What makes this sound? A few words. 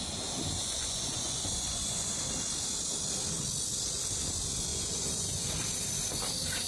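insects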